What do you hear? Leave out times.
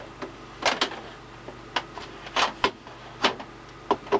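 Irregular light clicks and knocks of cables and plugs being handled and fitted at a home computer setup, over a faint steady hum.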